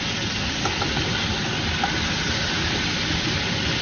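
Hot roasting-pan juices sizzling steadily around a freshly roasted whole chicken as it is basted, with a few faint clicks of the basting spoon.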